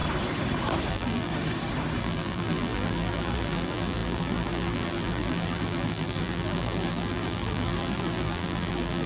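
Steady roar of a commercial kitchen's gas range burners, with one light clink about half a second in.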